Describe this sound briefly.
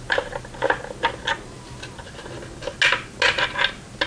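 Irregular sharp clicks and light taps of a screwdriver and fingers on the hard plastic casing of a Gtech AirRam vacuum's motor assembly as a screw is undone.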